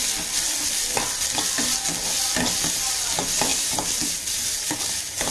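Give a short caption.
Chopped onions and dried red chillies frying in sesame oil in a kadai, sizzling steadily while a metal spatula stirs them with repeated scrapes and clicks against the pan.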